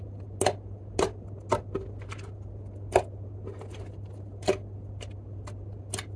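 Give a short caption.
Hands kneading and squeezing clear slime mixed with lipstick and eyeshadow, making irregular sharp clicks and pops.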